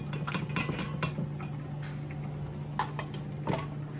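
Kitchen dishes and utensils clattering: a quick run of clinks and knocks in the first second and a half, then two more knocks a little after three seconds in.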